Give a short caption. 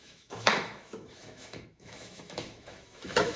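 Printed leaflets and papers rustling as they are handled and shuffled.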